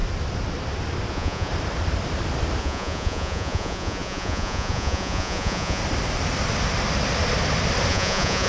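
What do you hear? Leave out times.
Steady rush of sea surf and wind, with wind rumbling on the microphone.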